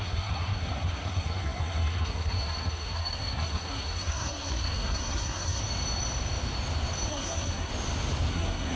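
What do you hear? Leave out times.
Electric locomotive and its train approaching along a station track, wheels squealing.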